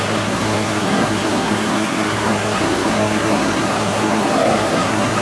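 Large drum fan running steadily: an even rush of air with a low, constant motor hum.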